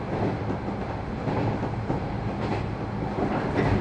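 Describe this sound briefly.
JR 113 series electric train running, heard from inside a KuHa 111 cab trailer car.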